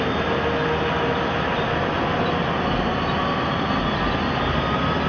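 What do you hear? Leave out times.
Heavy diesel earthmoving machinery running steadily under load.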